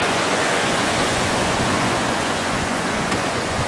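Steady rushing wash of sea surf breaking on the beach, with some wind on the microphone.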